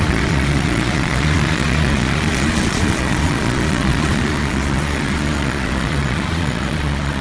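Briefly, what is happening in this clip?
Steady low rumble of distant motor traffic.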